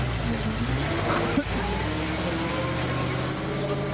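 Truck engine idling steadily, a low even hum, from a utility truck fitted with an aerial lift boom.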